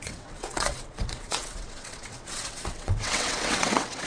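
Crinkling, scraping and light taps as a sealed cardboard box of baseball cards is handled and opened, with a louder stretch of crinkling about three seconds in.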